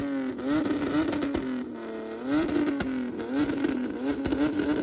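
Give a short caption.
Car engine revved hard in a quick string of blips, each rising and falling.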